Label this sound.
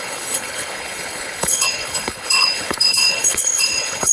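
rock hammer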